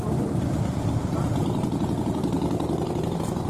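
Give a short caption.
Steady low rumble of a motor vehicle's engine running in street traffic.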